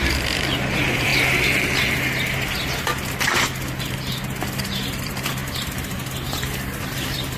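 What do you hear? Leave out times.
Footsteps at a walking pace on a paved path, heard as a run of light, evenly spaced ticks over a steady low hum.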